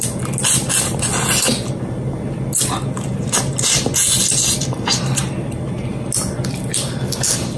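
Close-up wet eating sounds of a person sucking and chewing boiled lobster pieces and shells, heard as irregular clicks and smacks.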